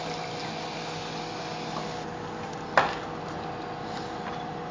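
Cooking at the stove: a steady low hum with a hiss that stops about two seconds in, then a single sharp clank of a utensil against the pan about three seconds in.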